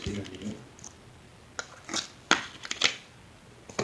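Glitter slime being pressed and poked by hand in a plastic tub: about five faint, short clicks and pops, spaced unevenly.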